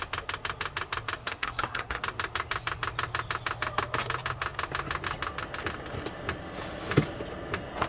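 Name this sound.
fuel pump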